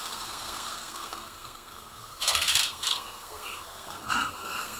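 Small slot cars running on plastic track with a faint steady hiss, broken about two and a half seconds in by a loud short rattling clatter and then a few lighter clacks, like a car clattering against the track or guard rail.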